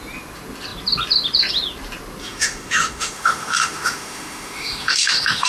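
Small birds chirping in short high notes, with crisp clicks and crackles from green peppers being split open and deseeded by hand into a clay bowl, the crackling densest near the end.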